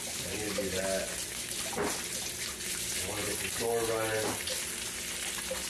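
Eggs frying in a nonstick pan, a steady sizzle of hot oil, with one sharp click about one and a half seconds in.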